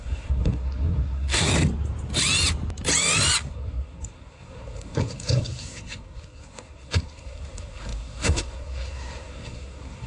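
Cordless drill run in three short bursts, its motor whine rising and falling, backing out the mounting screws of an old frost-free sillcock. A few sharp knocks follow as the sillcock is worked loose from its mounting block.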